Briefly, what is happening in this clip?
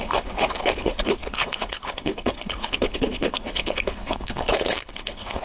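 Crispy deep-fried samosas being bitten and chewed close to the microphone: a dense run of crackly crunches, played back at double speed.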